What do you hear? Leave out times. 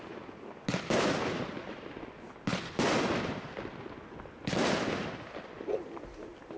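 A 25-shot consumer firework battery (cake) firing its shots in quick succession.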